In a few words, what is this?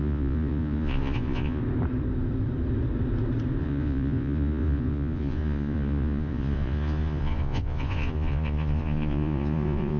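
traffic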